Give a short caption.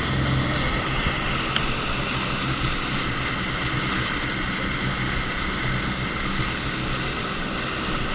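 Jet ski engine running steadily under way, with wind on the microphone and rushing water, and a few brief louder bumps.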